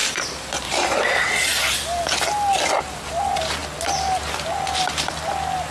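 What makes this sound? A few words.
wood fire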